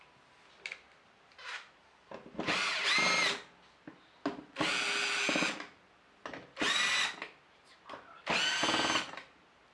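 Handheld power drill-driver whirring in four short bursts of about a second each as it backs out the four bottom-cover screws of an Intel NUC mini PC. Light clicks and handling noises come between the bursts.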